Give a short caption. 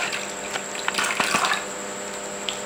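Water poured from a plastic jug into a glass of lemon-juice shikanji base, faint, with a few light clicks.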